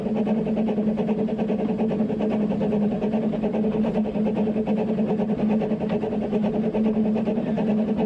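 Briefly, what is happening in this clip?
Narrow-gauge steam train behind the locomotive Dolgoch, making a steady, unbroken drone with two held low hums.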